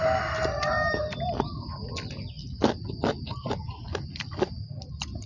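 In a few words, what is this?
rooster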